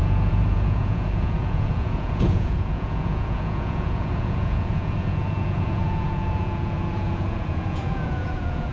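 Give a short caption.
Volvo B9TL double-decker bus running, heard from inside the passenger cabin: the six-cylinder diesel rumbles under the whine of the Voith automatic gearbox.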